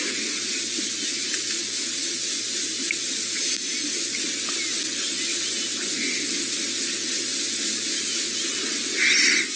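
Steady, even hiss of open-air bush ambience with faint ticks, and a short, louder breathy rustle right at the end.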